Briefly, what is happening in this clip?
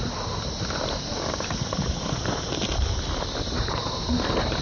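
Steady high-pitched insect chorus throughout.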